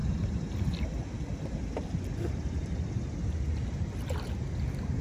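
Wind buffeting the microphone as a low, uneven rumble, with a few faint splashes from feet wading in shallow water.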